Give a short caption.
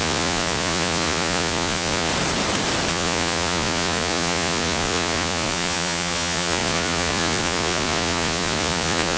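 A loud, steady hiss like static, even from low to high pitch and unchanging throughout.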